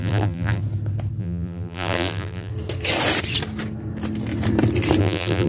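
Paper sticker packet being torn open by hand: a couple of short rips, then a run of crinkling rustles near the end, over a low steady hum.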